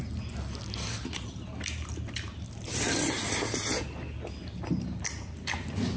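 Close-up eating sounds: chewing and wet mouth smacks of someone eating rice and curry by hand, with a denser stretch of squelching about two and a half seconds in. A steady low hum runs underneath.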